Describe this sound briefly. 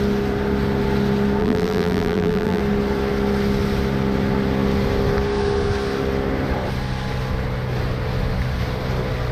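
Outboard motor running at speed, driving a small boat through choppy water, with wind buffeting the microphone.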